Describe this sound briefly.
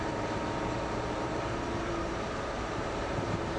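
Steady diesel engine drone of a river push-tug pushing a barge, a few held tones over an even rush of noise.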